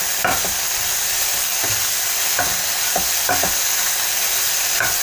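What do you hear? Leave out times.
Chicken pieces with onion and capsicum sizzling in oil in a non-stick frying pan, stirred with a steel slotted spoon that clicks and scrapes against the pan.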